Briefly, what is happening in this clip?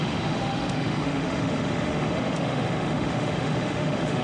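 Steady background drone of machinery in an aircraft maintenance hangar, a constant hum with no breaks.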